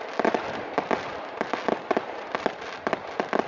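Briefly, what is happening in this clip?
Retail fireworks going off nonstop.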